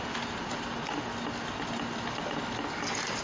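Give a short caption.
Light handling noises as a foam model-plane wing and its plastic strut clips are turned over and moved by hand.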